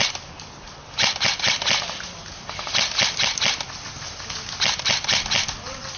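Airsoft rifle firing in short groups of about four quick snapping shots, four groups in all, with pauses of about a second between them.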